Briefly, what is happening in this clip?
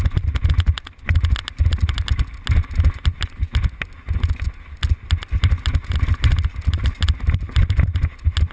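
Mountain bike riding fast down a dirt singletrack, heard from on the bike: a dense, irregular clatter of rattles and knocks as it rolls over bumps and roots, over a low rumble.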